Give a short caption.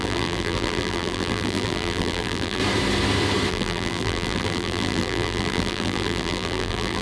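Washing machine running: a steady mechanical hum from its motor and drum with a faint steady high tone.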